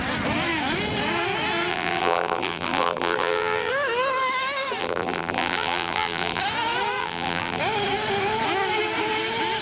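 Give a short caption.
Several 1/8-scale nitro RC buggies racing: their small two-stroke glow engines whine at high pitch, revving up and down as they accelerate and brake, several at once and overlapping.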